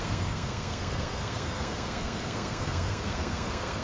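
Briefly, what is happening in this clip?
Heavy rain pouring down in a thunderstorm, a dense steady hiss.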